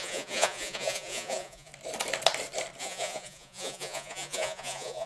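Scissors snipping around a thin plastic seltzer bottle, with the plastic crinkling as it is cut and turned: a string of irregular sharp snips and crackles.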